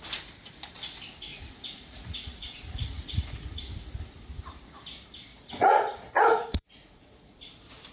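A dog barks twice in quick succession about five and a half seconds in, over faint, repeated bird chirps.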